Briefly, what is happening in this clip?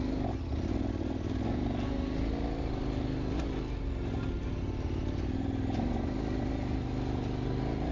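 KTM 1190 Adventure R's V-twin engine running steadily under load as the bike climbs a loose dirt hill, its pitch wavering a little with the throttle.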